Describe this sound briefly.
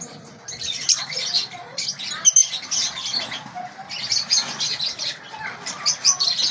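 A flock of caged lovebirds chirping and chattering.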